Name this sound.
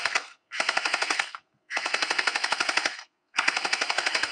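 gel blaster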